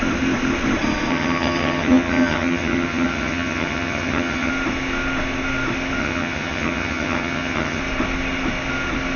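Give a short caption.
Anet A8 3D printer printing: its stepper motors whine in short, changing tones as the print head moves back and forth, over the steady whir of the hotend cooling fan.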